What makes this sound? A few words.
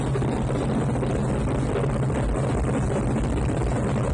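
light aircraft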